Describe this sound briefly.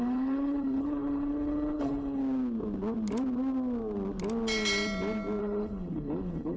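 Sportbike engine under way.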